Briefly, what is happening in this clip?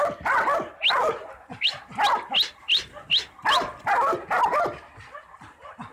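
Two young hog dogs barking rapidly and without let-up as they bay a hog cornered in the pen. The barks overlap.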